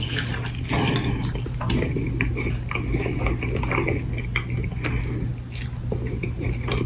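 A person biting into and chewing a crunchy hard-shell taco of ground beef and melted cheese: faint, irregular crackling crunches throughout.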